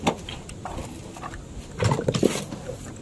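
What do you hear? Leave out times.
Handling noise from a small die-cast toy truck turned over in the fingers: scattered light clicks and rubbing.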